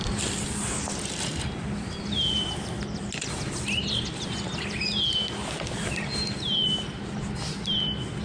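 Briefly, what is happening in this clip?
Small birds singing outdoors.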